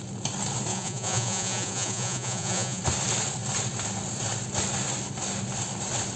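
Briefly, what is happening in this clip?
Disposable plastic food-prep gloves rustling and crinkling, with small irregular taps from a bamboo sushi mat, as hands unroll the mat and press a nori-wrapped sushi roll on a cutting board. A steady low hum runs underneath.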